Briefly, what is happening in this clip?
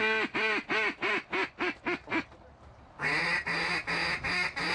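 Hand-blown duck call sounding in three runs of quacking notes, the last a faster string of short notes.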